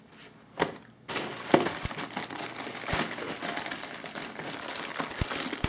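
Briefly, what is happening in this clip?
Clear plastic packaging bags crinkling as bagged nylon gear pouches are handled and pulled open.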